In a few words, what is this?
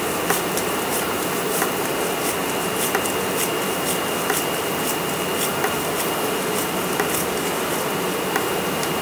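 room tone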